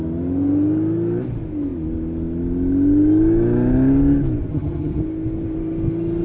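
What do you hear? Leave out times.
Honda CB750 Seven Fifty's air-cooled, carburetted inline-four, on a stock exhaust run without mufflers, pulling up through the gears. The pitch climbs with the throttle and drops sharply at each upshift.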